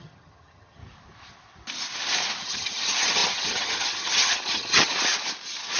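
Loud crinkling, crackling rustle of an inflatable sleeping mat's nylon being pressed and rolled up by hand to squeeze the air out, starting about two seconds in after a quiet start.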